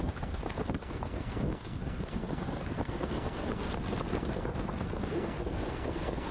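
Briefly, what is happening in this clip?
Wind buffeting a helmet-mounted microphone at racing speed, with the hoofbeats of a standardbred trotter on the dirt track underneath.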